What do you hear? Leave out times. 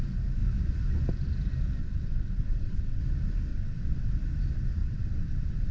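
Train running, heard from inside the carriage.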